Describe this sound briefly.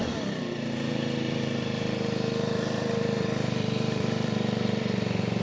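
Small four-stroke petrol leaf blower engine running on its first start, mostly idling steadily.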